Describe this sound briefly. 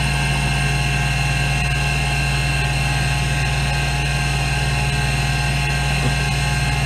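Rodime RO252 10 MB hard drive running with its 3600 rpm spindle giving a steady hum and high whine, while its band-driven swing-arm stepper actuator steps the heads back and forth across the tracks during a seek test.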